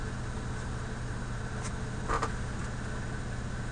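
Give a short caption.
A steady low mechanical hum, like a small motor or fan running, with a few faint clicks scattered through it.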